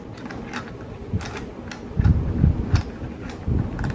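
Irregular light metallic clicks of steel cassette sprockets being slid onto and lined up on the hub's splines by hand, with a few dull knocks from handling the wheel in the second half.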